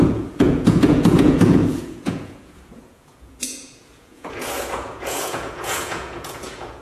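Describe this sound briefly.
Knocks, clicks and scraping of hand tools and car body parts as a classic Porsche 911's headlight and trim are worked loose and taken off by hand.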